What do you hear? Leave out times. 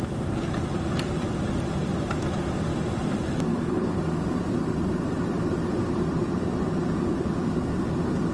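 Steady in-cabin noise of a Boeing 767-400ER in cruise: its General Electric CF6-80C2 turbofans and the rush of air past the fuselage, heard from a window seat over the wing as an even, deep roar.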